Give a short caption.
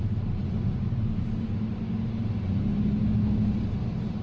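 Interior cabin noise of a vehicle driving on beach sand.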